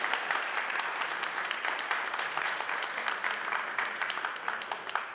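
Audience applauding, many hands clapping together, beginning to die away near the end.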